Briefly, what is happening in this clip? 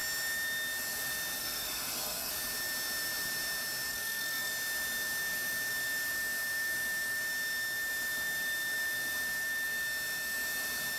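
General Electric F110-GE-100 turbofan running on a test stand: a loud rushing roar with a steady high whine.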